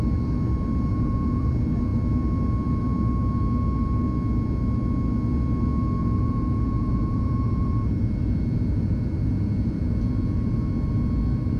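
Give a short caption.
Boeing 737 MAX cabin noise in the climb after takeoff: steady jet-engine and airflow noise from the CFM LEAP-1B engines, heard from a window seat by the wing.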